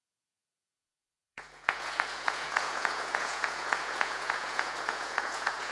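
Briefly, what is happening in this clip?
Silence.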